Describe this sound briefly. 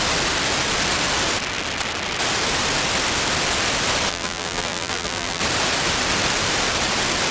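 Steady FM receiver hiss from an RTL-SDR tuned to the BlueWalker-3 satellite's 437.5 MHz downlink.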